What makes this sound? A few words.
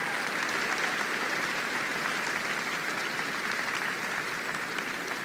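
audience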